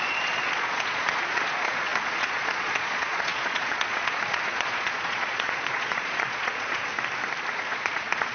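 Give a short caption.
Concert audience applauding, with dense, steady clapping.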